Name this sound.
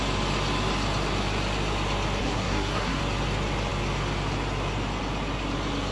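truck engine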